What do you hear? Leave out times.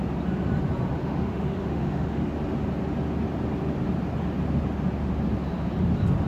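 Steady in-cabin driving noise of a petrol car moving slowly on a rain-soaked street: engine and tyres on wet tarmac, with rain on the car.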